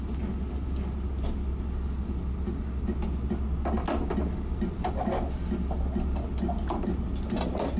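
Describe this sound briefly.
Food being arranged on a hot sizzler plate: light crackling and scattered ticks.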